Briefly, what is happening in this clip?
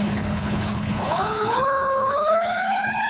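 Fire engine's diesel engine rumbling as it pulls out.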